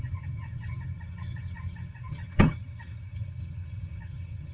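A bird's quick repeated calls, about five a second, stop a little over two seconds in. Then comes a single sharp clunk as the side cover comes off the Honda QR50's engine. A steady low hum runs underneath.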